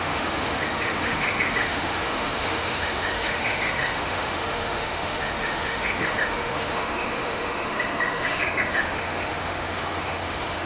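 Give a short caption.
Steady hiss and low hum of the C57 steam locomotive standing in the station.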